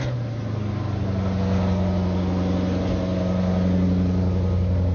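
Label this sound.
car engine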